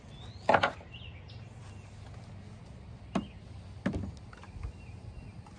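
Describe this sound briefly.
A chainsaw being handled and turned around on a plastic pickup bed liner: several knocks and clunks.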